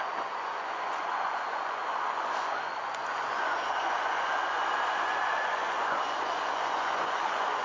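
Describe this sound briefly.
Steady rushing road and wind noise heard from an open-air fire engine on the move: its engine, tyres and the surrounding traffic blend into one constant roar.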